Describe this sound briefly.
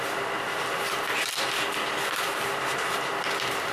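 A sheet of white origami paper being folded and creased by hand: scattered short crackles and taps.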